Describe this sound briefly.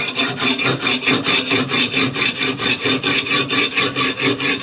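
A whetstone on a guided-rod knife sharpener rasping along the edge of a Chinese chef's knife in rapid, even back-and-forth strokes.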